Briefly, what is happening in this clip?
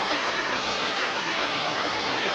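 Steady rushing noise of a steam train under way, heard from beside the locomotive: wind and running noise with no separate exhaust beats.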